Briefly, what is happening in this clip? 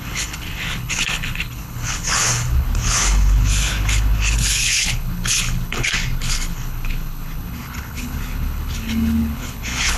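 Hands scooping and patting potting compost into a plastic pot: irregular soft rustling and crumbly scraping of the soil, with a few sharper clicks scattered through.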